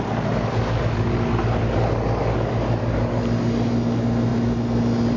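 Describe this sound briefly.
A 1993 Janitrol 4-ton central air-conditioner condensing unit running loudly.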